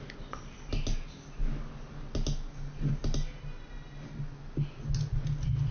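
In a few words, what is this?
computer mouse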